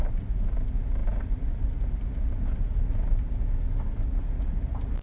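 Car driving on an unpaved road, heard from inside the cabin: a steady low rumble of tyres and engine, which cuts off suddenly near the end.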